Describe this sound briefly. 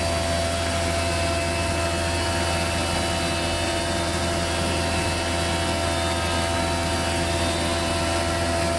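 20-inch thickness planer running steadily with a walnut board feeding through it: a loud, even machine hum with steady tones.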